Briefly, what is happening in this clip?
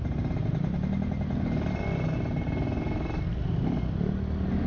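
Yamaha RX-King two-stroke single-cylinder engine running while riding in slow, dense traffic, its revs rising and falling repeatedly as the throttle is opened and closed.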